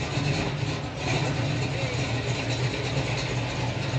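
A car engine idling with a steady low rumble.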